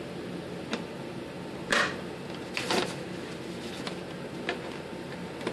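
Plastic and foam parts of a Volantex Phoenix Evolution glider's tail assembly clicking and knocking as they are handled and fitted together: a few sharp clicks, the loudest about two seconds in, then two close together about a second later.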